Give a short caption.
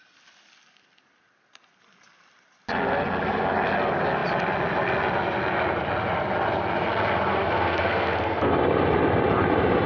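Search-and-rescue helicopter flying overhead, its rotor and engine making a loud, steady, layered drone.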